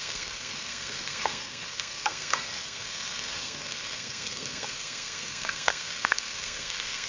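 Blanched sweet potato stems sizzling in sesame oil in a pan as two wooden spoons toss them, with scattered clicks of the spoons against the pan. The steady sizzle is the stems' water being cooked off.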